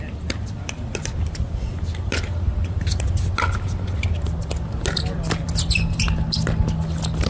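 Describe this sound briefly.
Pickleball rally.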